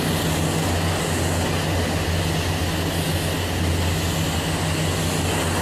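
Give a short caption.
High-pressure water spray from a self-serve car wash wand hissing steadily onto a car body over a constant low drone.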